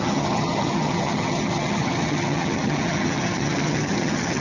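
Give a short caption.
Small mountain stream flowing steadily over rocks and a low cascade, an even rushing of water.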